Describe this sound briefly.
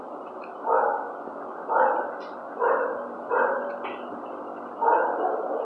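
Shelter dogs in the kennels barking over and over, in short barks that come in quick clusters.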